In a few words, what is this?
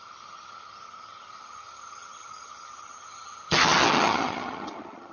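rifle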